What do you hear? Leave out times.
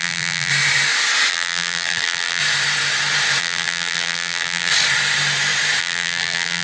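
Small corded electric drill (about 2,800 RPM) spinning an abrasive disc against a block of hard wood.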